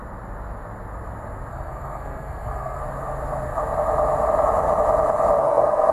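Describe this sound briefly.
Class 37 diesel locomotive 37425, with its English Electric engine, approaching and running through on a short test train.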